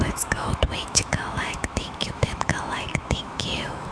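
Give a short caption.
A woman whispering right into a close microphone, ASMR-style, with frequent sharp mouth clicks and lip smacks.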